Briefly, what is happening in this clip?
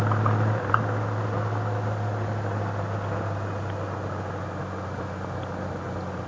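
Motorcycle riding at speed.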